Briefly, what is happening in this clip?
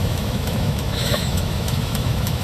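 Bridgeport vertical mill's saddle being hand-cranked forward on its Y-axis: faint, irregular ticks from the crank and leadscrew over a steady low machine hum.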